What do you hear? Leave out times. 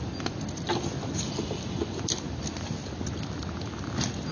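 Sparse crackles and sharp snaps of dry twigs around a small campfire of straw and sticks, scattered irregularly over a faint low rumble.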